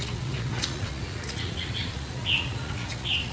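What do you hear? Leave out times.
Eating by hand: wet mouth clicks and lip smacks from people chewing rice and curry, over a steady low hum.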